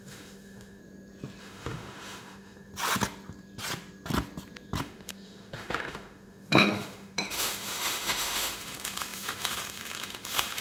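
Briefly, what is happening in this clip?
Metal spoons clinking and scraping against ceramic bowls in scattered knocks, with two longer stretches of plastic bag crinkling as food is served out.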